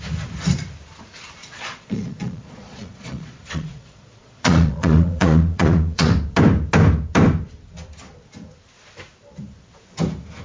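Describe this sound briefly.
Hammer driving nails into wooden paneling.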